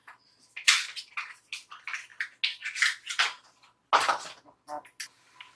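A plastic makeup compact being handled: irregular light rustling and scraping, with a short click about four and a half seconds in.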